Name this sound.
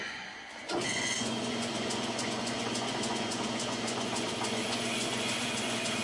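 lathe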